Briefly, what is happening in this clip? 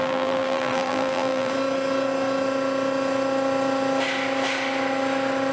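Lumber stacker machinery running with a steady pitched whine and hum.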